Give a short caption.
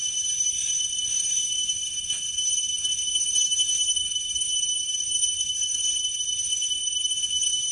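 Steady, high-pitched drone of an insect chorus, several constant tones without a break, with faint clicks and smacks of a person chewing and tearing boiled chicken by hand.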